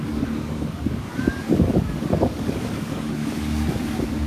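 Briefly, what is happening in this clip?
Small boat's motor running with a steady low hum while under way, with water rushing along the hull and wind buffeting the microphone.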